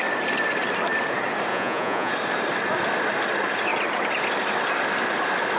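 Steady outdoor background rush with a long, thin whistling tone that breaks off once and resumes, and a few short distant bird calls about four seconds in.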